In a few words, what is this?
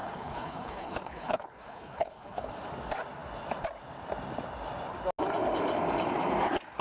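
skateboard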